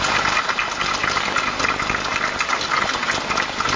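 Crowd applauding steadily: a dense patter of many hands clapping.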